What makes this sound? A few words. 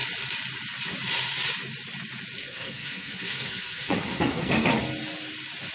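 frying onions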